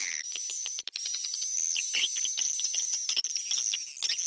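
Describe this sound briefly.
Recorded edible-nest swiftlet calls played back as a swiftlet-house lure sound, the 'tarik' attract call mixed with the 'inap' roosting call: dense, unbroken high twittering and chirping with many quick clicks among the calls.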